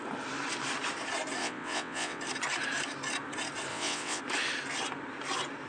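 A toothbrush scrubbing the solder side of a printed circuit board, making repeated, uneven scratching strokes.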